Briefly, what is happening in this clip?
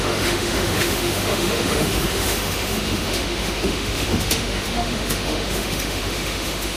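Steady hum inside an airport jet bridge beside a parked airliner.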